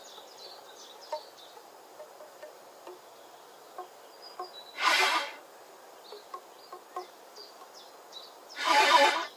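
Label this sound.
shakuhachi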